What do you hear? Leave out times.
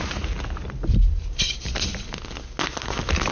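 Bare hands crushing and crumbling blocks of gym chalk into powder. Soft crunching and crackling.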